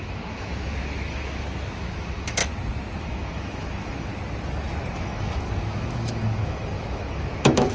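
Steady low rumble of road traffic, with a sharp click about two and a half seconds in and a louder short crackling burst near the end from handling tape and cables at the panel.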